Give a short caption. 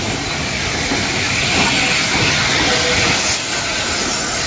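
Steady hiss of steam from a standing Bulleid Battle of Britain class steam locomotive.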